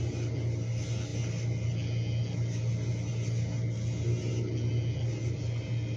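Handheld electric pet nail grinder running with a steady, even hum, its spinning head grinding down a French bulldog's nails.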